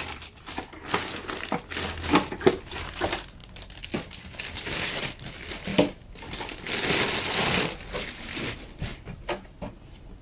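Thin clear plastic bag crinkling and rustling as it is worked off an RC truck's body shell by hand, with a few sharp crackles. It is loudest about seven seconds in, then dies down to faint handling ticks near the end.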